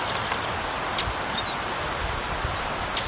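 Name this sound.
seedeater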